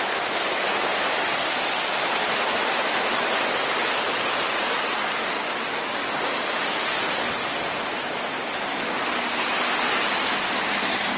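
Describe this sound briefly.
Surf and breaking waves with wind on the microphone.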